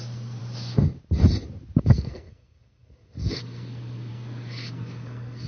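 Muffled low thumps and rubbing close to the microphone over a steady low hum. The sound drops out almost to silence for a moment in the middle, and another thump comes as it returns.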